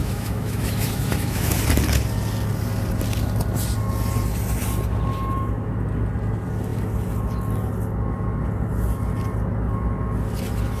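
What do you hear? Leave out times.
A steady low machine hum runs throughout.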